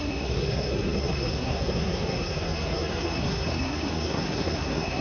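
Steady jet aircraft noise on the apron: a continuous rushing roar with several high-pitched whines held at a constant pitch over it.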